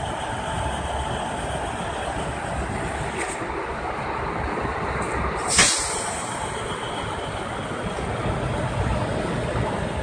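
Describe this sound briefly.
WAG-7 electric locomotive moving past with a steady running noise.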